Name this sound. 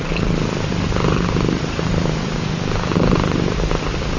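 cat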